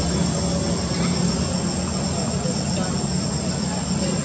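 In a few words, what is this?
engine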